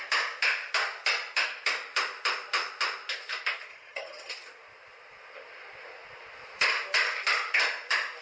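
Hammering: quick, regular blows about three or four a second. The run stops a little under halfway, then starts again a couple of seconds later.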